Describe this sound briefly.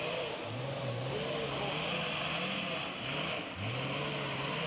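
Off-road competition vehicle's engine revving up and down over and over, its pitch climbing and falling back several times as the driver works the throttle, with a steady hiss alongside.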